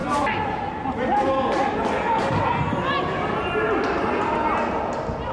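Footballers shouting and calling to each other across the pitch of an empty stadium, with several sharp thuds of the ball being kicked.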